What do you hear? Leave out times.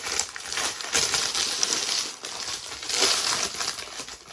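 Packaging of a trading-card starter pack being crinkled and pulled open by hand: a continuous crackling rustle with many small sharp clicks.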